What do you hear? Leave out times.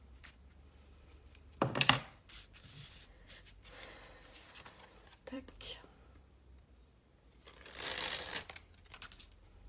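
Paper and card being handled on a cutting mat.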